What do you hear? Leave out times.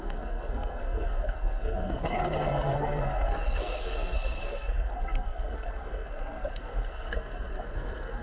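Underwater ambience heard through a dive camera's housing: a steady low rumble and water noise.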